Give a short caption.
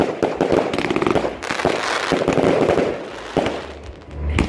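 Show Mix 88 and Super Show 9 multi-shot fireworks cakes firing in rapid succession: a dense stream of launch shots and aerial bursts.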